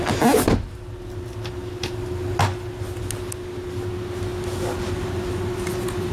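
A boat's under-seat storage lid being shut by hand, with a solid thump about two-thirds of a second in and a lighter click about two and a half seconds in, over a steady low hum.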